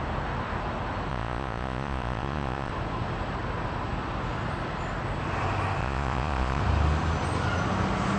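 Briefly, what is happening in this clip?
Steady road traffic noise.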